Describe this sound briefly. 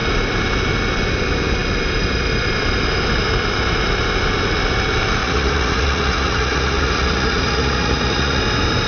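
Honda Gold Wing F6B motorcycle at steady cruising speed: wind rush and road noise on a low-mounted camera beside the front wheel, with the flat-six engine running underneath and a few thin steady high whines.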